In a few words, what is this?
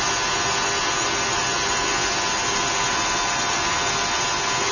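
ultrasonic cleaner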